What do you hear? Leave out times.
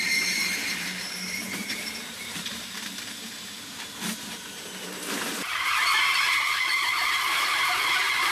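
Paris Métro train running through a tunnel, heard from inside the carriage.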